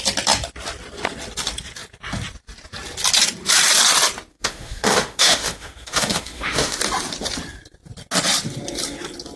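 A cardboard box being cut with hand shears: a run of irregular cutting and scraping noises as the cardboard flap is worked. The loudest stretch is about three and a half seconds in.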